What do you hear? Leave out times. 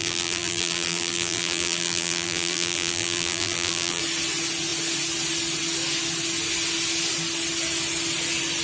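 GT-86V vertical machining center rough-milling a metal block with a cycloidal (trochoidal) toolpath.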